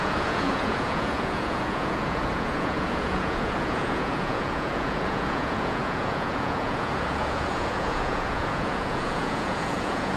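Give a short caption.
Steady rumble of road traffic, a continuous even noise with no distinct passing vehicle or horn.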